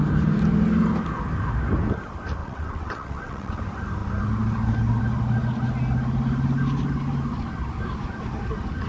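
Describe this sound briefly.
Emergency-vehicle siren sounding with fast, repeated rising sweeps over street traffic.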